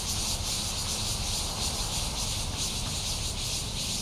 埔頂公園, Daxi Dist., Taoyuan City - next to the highway
next to the highway, Traffic sound, In the park, Cicadas
Taoyuan City, Taiwan, 25 July